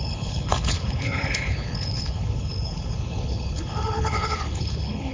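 Goats bleating: three wavering bleats, about a second in, about three and a half seconds in and near the end, over a steady low rumble.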